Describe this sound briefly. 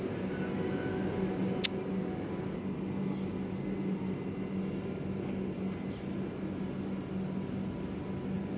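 Renfe Class 130 (Alvia) electric train humming steadily with one low electrical tone as it pulls out.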